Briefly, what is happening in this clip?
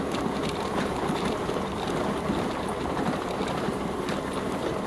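Inside the cab of a 4x4 driving slowly over a rutted green lane: the engine runs steadily under a constant rumble and rattle from the tyres and body on the rough track.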